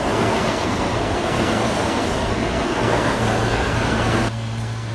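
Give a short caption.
New York City subway train pulling into the station.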